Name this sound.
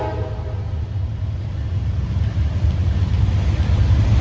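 train horn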